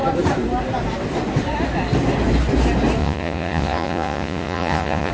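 Jan Shatabdi Express passenger coach running over the rails, heard from inside the moving train: a steady rumble of wheels on track with a few clicks from rail joints.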